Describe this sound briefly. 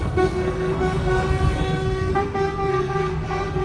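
Truck air horns blown in long held blasts, several tones together, almost without pause as a convoy of trucks drives past, with the trucks' diesel engines running underneath.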